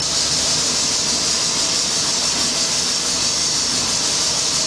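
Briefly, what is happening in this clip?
Steady machinery noise of a steamship's boiler room.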